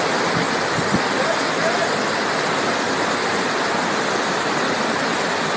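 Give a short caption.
Fast river rapids rushing steadily over rocks, a continuous even roar of whitewater.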